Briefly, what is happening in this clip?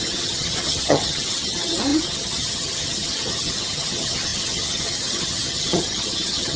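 Steady hiss of steam from pots cooking on the stove, with a few brief faint clicks and squeaks scattered through it.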